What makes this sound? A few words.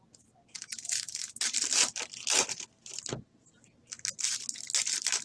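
card pack wrapper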